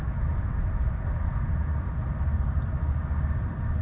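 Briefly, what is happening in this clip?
Wind buffeting the camera microphone as a steady low rumble, over water lapping against the canoe hull, with a few faint ticks.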